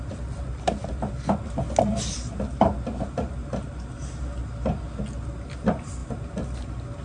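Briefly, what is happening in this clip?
Shih Tzus eating dry kibble, snuffling and crunching, with many short, irregular clicks of kibble and teeth.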